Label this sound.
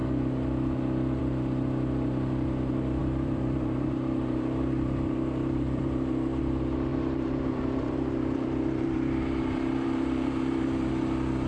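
boat motor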